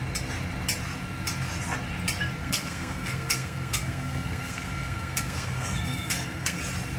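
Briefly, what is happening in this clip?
Steel spatula stirring and scraping a yogurt gravy in a metal kadai, its blade knocking against the pan in frequent sharp clicks. A steady hum runs underneath.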